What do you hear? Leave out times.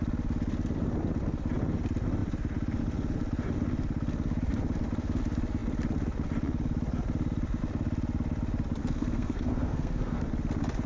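2019 Honda CRF450R's single-cylinder four-stroke engine running while the dirt bike climbs through snow.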